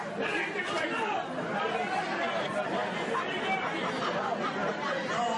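Audience chatter: many voices talking over one another at a steady level, with no single voice standing out.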